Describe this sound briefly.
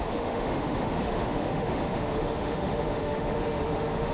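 Kenworth W900A's Detroit Diesel 12V71 two-stroke V12 pulling steadily at highway cruise, heard from above the cab between the exhaust stacks. A steady tone rides over the engine, wind and road noise.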